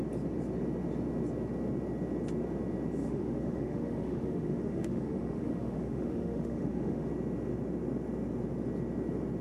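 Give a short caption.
Steady cabin noise inside a Bombardier CRJ700 airliner in flight: the constant rumble of airflow and its rear-mounted turbofan engines, with a faint high steady whine above it.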